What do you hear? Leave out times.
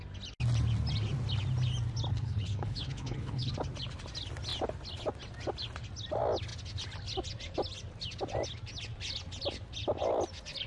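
Newly hatched Fayoumi chicks peeping.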